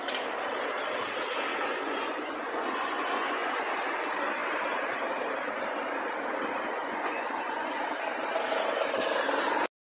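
Steady rushing noise of wind on the microphone and street traffic during a mobility scooter ride along a city street.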